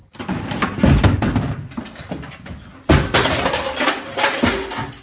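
Thumps and clattering of a pedestal and props being knocked over and handled, with a loud bang about two and a half seconds in and another near the end.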